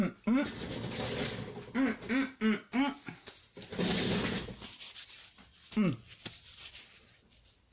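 A woman's voice making short muffled syllables and breathy puffs, mumbling with her mouth full of marshmallows. The voice comes in brief clusters, with two longer breathy stretches in between.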